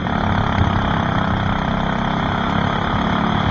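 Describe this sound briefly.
Racing kart engine running hard, heard from on board.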